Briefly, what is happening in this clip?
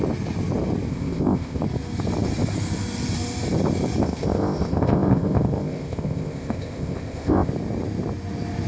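Caterpillar 345B hydraulic excavator's diesel engine working hard under load as it digs and loads rock, with frequent knocks and clattering of stone against the steel bucket.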